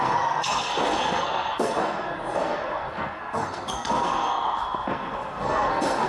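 Tennis rally on an indoor court: sharp racket strikes and ball bounces, irregularly spaced, each echoing briefly in the hall, with a few short high squeaks between them.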